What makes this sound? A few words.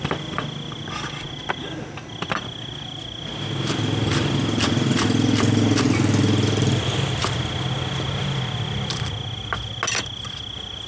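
insects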